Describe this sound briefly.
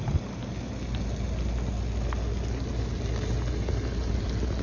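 Fish fillets sizzling on a charcoal drum grill: a steady crackle with a few small pops, over a low steady hum.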